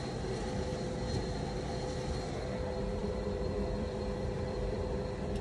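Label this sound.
turboprop engine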